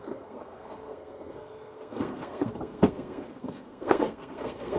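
Clothing rustle and a few knocks and bumps as a person climbs out of a police car's hard plastic rear seat. It starts about two seconds in, with the loudest knocks about three seconds in and near the end.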